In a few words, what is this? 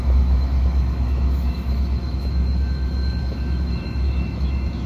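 commuter train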